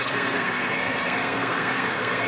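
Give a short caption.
Steady, loud din of blow-molding machinery and its overhead exhaust fans in a workshop, a constant drone with a few steady whining tones.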